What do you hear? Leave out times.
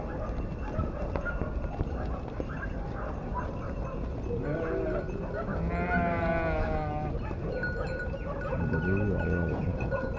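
A flock of sheep bleating: a few bleats.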